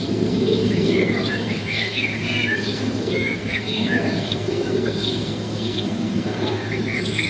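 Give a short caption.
Several songbirds singing, with short high chirps and trills scattered throughout, over a faint, steady low background noise.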